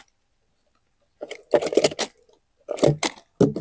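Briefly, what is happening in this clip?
Wrapped peanut chikki bars tipped out of a clear plastic jar onto the lap, the packets clattering together and their plastic wrappers crinkling in three short bursts.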